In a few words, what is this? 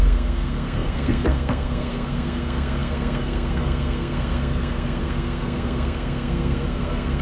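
locking pliers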